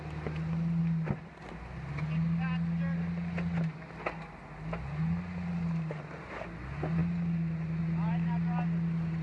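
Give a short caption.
Jeep Grand Cherokee engine working under load as the 4x4 crawls up a steep rocky climb.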